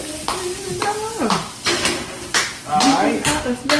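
A voice humming or singing without words over sharp hand claps in a steady beat of about two a second.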